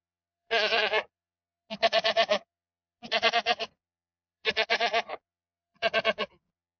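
Sheep bleating over and over: a run of short, quavering baas, about one every second and a quarter, with silence between them.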